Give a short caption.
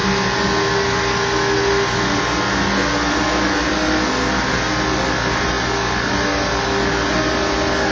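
Corded electric hair clippers running with a steady buzzing hum as they cut hair short, over a constant hiss.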